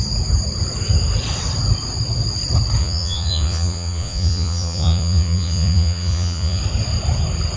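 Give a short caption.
Steady high-pitched insect drone over a low rumble, with a few faint short chirps.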